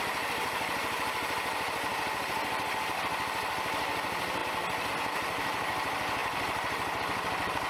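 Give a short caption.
Homebuilt band sawmill running steadily, its small gasoline engine driving the band blade through a log.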